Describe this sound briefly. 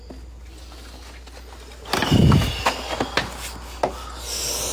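Handling noise: rubbing and scraping with a few sharp knocks.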